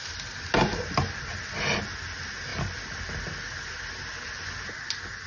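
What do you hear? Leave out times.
American pancake frying in hot oil in a non-stick frying pan, a faint steady sizzle, with a spatula scraping and clicking against the pan as the pancake is turned over.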